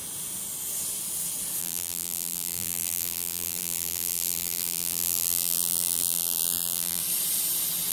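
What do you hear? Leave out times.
Oxy-fuel cutting torch on a motorised track carriage hissing steadily as its flame and cutting-oxygen jet bevel-cut steel plate, with a faint low hum beneath.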